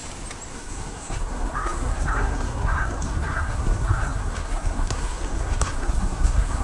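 A bird calls five times in quick succession, a little under two calls a second, about two seconds in, over a low steady rumble of wind and water at the lakeshore.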